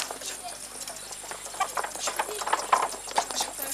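Horse's hooves clip-clopping as it pulls a cart, irregular knocks that grow louder as it approaches.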